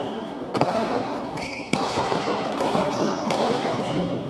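A hard pelota ball struck by bare hands and hitting the walls during a rally: about five sharp smacks that echo in the hall, with short squeaks of players' shoes on the court floor between them. A crowd murmurs throughout.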